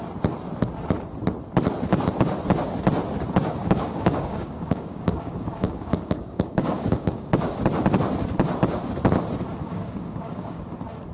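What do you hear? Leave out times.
An 80-shot 1.3G firework cake, Tai Pan Rio Grande, firing in rapid succession.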